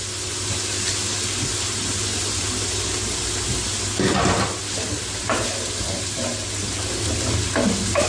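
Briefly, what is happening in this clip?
Chicken, onion and garlic frying in oil in a nonstick frying pan, a steady sizzle, while a wooden spatula stirs and scrapes, knocking irregularly against the pan.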